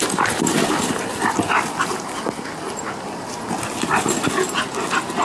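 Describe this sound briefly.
Two dogs, a German Shepherd and a small white terrier, playing rough.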